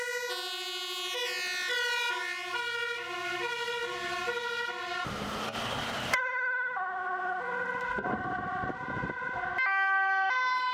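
Two-tone sirens of emergency vehicles, a fire engine, an ambulance and a police car, alternating between a high and a low note, with two sirens overlapping near the start. A short burst of rushing noise breaks in about five and a half seconds in, and near the end the siren gives way to wind noise.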